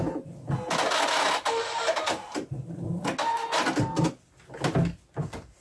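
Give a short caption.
Computerised embroidery machine (Husqvarna Viking Designer Diamond) stitching in several short runs, stopping and starting again, with near-silent pauses between the runs.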